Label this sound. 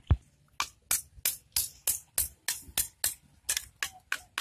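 sickle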